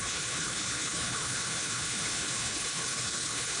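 Tomato, chickpeas and spices frying in oil in an aluminium pressure-cooker pot: a soft, steady sizzle.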